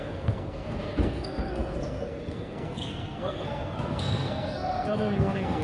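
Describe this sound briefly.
Basketball game sounds on a hardwood gym floor: a ball bouncing, short sneaker squeaks, and indistinct players' voices, all echoing in a large hall.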